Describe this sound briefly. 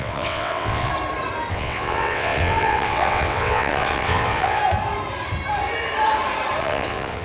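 Basketball dribbled on a hardwood gym floor.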